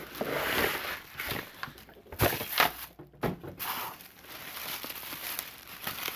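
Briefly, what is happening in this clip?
Clear plastic packaging bags crinkling as a plastic-wrapped desk lamp and its bagged power adapter are handled and pulled from a cardboard box.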